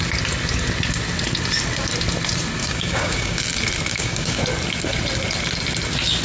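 Sun-dried snakeskin gourami frying in shallow oil in a wide pan: a steady sizzle with many scattered pops and crackles of spitting oil.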